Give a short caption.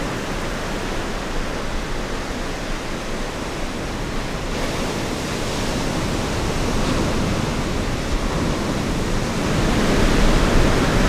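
Ocean surf.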